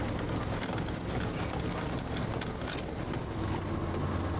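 A chase vehicle driving, heard from inside: a steady low hum of engine and tyres with scattered sharp taps on the vehicle.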